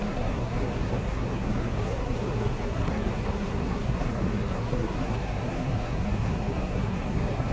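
John Deere 9770 STS combine harvester running steadily while cutting wheat, heard from inside the cab as an even, unbroken drone.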